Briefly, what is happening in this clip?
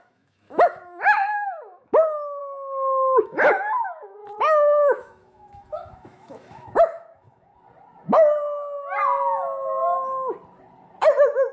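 Small white dog howling.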